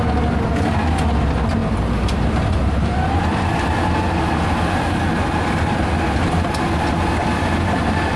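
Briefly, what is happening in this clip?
Tour vehicle's engine and drivetrain running while the vehicle drives over a dirt track: a steady low drone with a whine that slowly rises and falls as the speed changes, and frequent knocks and rattles over bumps.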